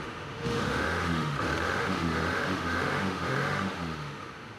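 Small four-stroke gas engine of a new boat motor running on its first start, out of the water with no load, revved in about five short throttle blips before easing back toward idle.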